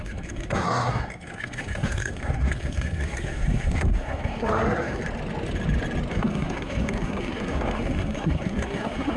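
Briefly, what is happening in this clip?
Mountain bike rolling down a dry dirt singletrack: tyres on the dirt and the bike rattling over bumps with scattered knocks, over a steady low rumble of wind on the microphone.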